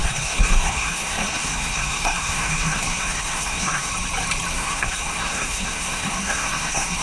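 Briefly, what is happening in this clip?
Machine tool running with coolant flowing and splashing.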